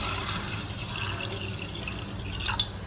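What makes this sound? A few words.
pouring water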